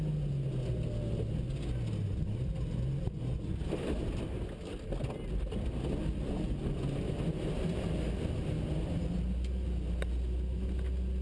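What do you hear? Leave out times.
Jeep Cherokee XJ engine running under load off-road, its revs rising and falling again and again.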